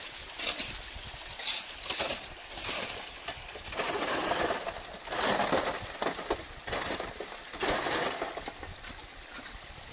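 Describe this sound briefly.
Creek gravel and water being washed through a classifier screen onto a gold sluice box: water splashing and pouring in uneven rushes, with sharp clinks and rattles of small stones.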